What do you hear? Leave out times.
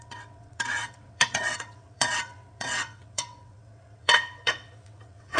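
Metal ladle clinking and scraping against a frying pan as soup is scooped and scraped out into a ceramic baking dish, with wet sloshing as it lands. A string of sharp clinks and short scrapes, some ringing briefly.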